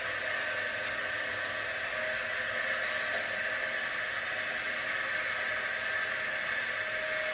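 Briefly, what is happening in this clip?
Ladder crane's hoist motor running steadily as it winches an air-conditioning condenser up the ladder: an even whir with a constant hum.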